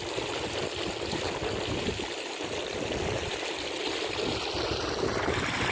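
Floodwater running through a breach in a paddy-field bund: a steady rush of flowing water that grows a little louder near the end.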